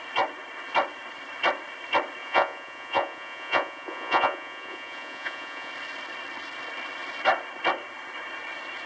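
Hiss of the Apollo 10 lunar module's onboard voice recording, with a few faint steady tones under it. Short clicks sound about twice a second for some five seconds, then twice more near the end.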